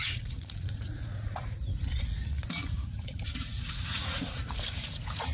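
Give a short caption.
Hands digging and groping in wet mud and shallow water: squelching, small drips and trickles, with many short, sharp clicks scattered throughout.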